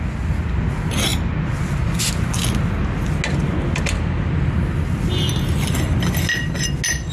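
Scattered light metallic clinks and taps from the motorcycle's rear wheel and axle parts being handled and the wheel turned, a few closer together near the end, over a steady low background rumble.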